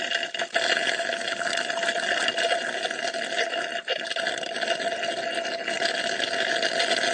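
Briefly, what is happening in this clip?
Steady hiss of falling rain.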